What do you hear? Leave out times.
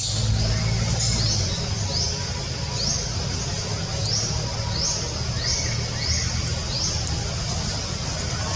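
Ambient forest sound.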